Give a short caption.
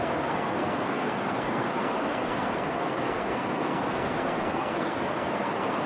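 Steady rushing of a small forest creek.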